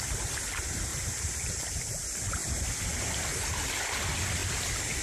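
Small waves lapping in the shallows at the sand's edge, a steady wash with a few faint splashy ticks, and wind rumbling on the microphone.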